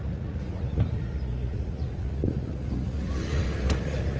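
A football being kicked and bounced on an artificial-turf pitch: three sharp thuds of the ball, about a second and a half to two seconds apart, over a steady low rumble.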